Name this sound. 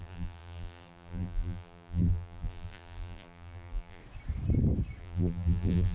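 spray can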